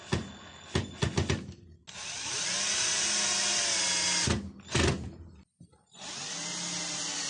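Cordless drill-driver driving screws through a curved PVC leg piece into a PVC pipe: two runs of the motor a couple of seconds each, the pitch of the first sagging as the screw pulls tight. Clicks and knocks of the bit and the parts being handled come before and between the runs.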